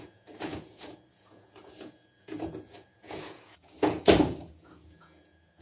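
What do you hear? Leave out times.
Pink plastic basket and its perforated plastic lid being handled: the lid fitted on and the basket lifted and stacked, giving a string of light plastic knocks and rattles.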